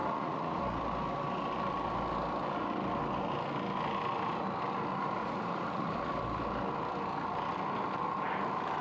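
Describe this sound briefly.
Oreck Orbiter 550MC orbital floor machine running steadily while scrubbing carpet with a bonnet pad, a constant hum throughout.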